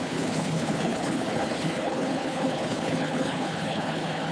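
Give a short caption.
John Deere S670 combine harvesters working through standing wheat: a steady diesel engine drone with several steady humming tones from the machines over a rushing noise of threshing and cutting.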